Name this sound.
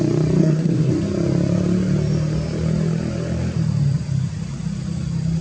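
vehicle engine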